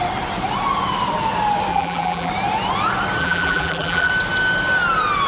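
Emergency-vehicle siren wailing in slow falls and rises of pitch. About two and a half seconds in it climbs to a high note and holds it for nearly two seconds, then falls again near the end, over a steady low rumble.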